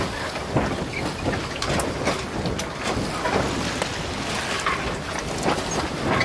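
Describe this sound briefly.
Wind gusting across the microphone, with scattered clicks, clanks and a few short squeaks from the moving metal kinetic sculpture's chain and joints.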